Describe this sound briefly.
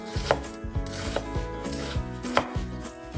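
Kitchen knife chopping vegetables on a cutting board.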